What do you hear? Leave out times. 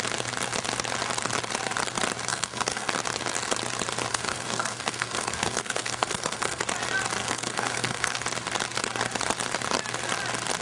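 Steady rain falling, an even dense hiss of drops.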